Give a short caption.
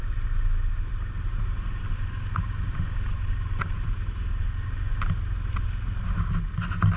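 Snowmobile engine running steadily under way.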